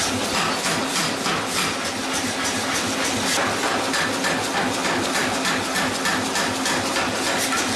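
Forging hammer pounding a red-hot steel block with rapid, evenly repeated blows, over a steady machine hum.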